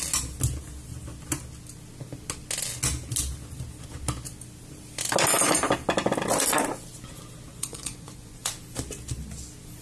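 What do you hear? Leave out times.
Scattered light clicks and taps of a hand screwdriver working the metal hinge screws of a laptop.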